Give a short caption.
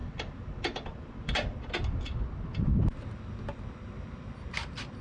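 Hand-work on ATV rear suspension.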